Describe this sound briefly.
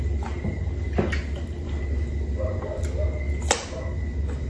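Close-miked chewing of firm, unripe Indian mango, with irregular sharp crunches and wet mouth sounds, over a steady low hum.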